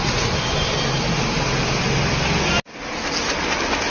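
Steady rush of running water, with a sudden brief dropout about three seconds in.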